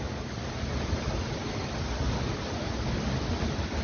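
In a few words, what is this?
waterfall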